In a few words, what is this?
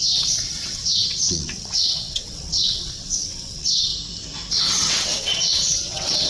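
bird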